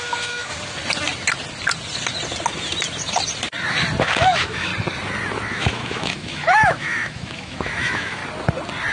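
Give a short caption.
A few faint crow caws.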